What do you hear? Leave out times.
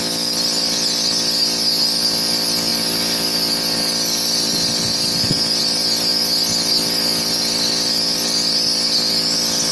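Pressure washer running steadily: the even drone of its motor under a loud, high-pitched hiss of the water jet spraying, wavering slightly in pitch.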